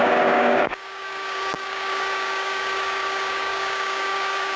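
Aircraft intercom audio: a radio voice broadcast cuts off about a second in, a single click follows, then a steady electrical whine over hiss.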